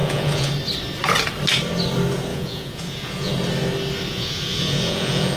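A few small clicks and a sharp tap about one and a half seconds in, from earrings being handled and changed, over a steady low hum.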